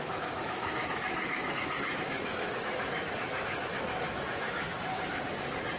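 Model trains running on the layout's track, giving a steady rolling rattle of small wheels on rail.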